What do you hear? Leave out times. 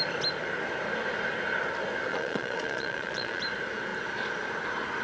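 Distant Rhaetian Railway G 4/5 steam locomotive working its train, heard as a steady hiss with no distinct chuffs.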